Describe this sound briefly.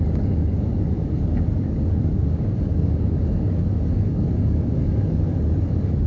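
Jet airliner cabin noise during the climb just after takeoff: a loud, steady, low rumble of the engines and airflow heard through the fuselage.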